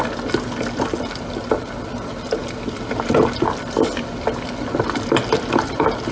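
Silicone spatula stirring melted beeswax and oils in a glass measuring jug set in a double boiler, giving soft, irregular taps and clicks against the glass, with the hot water in the pot simmering underneath.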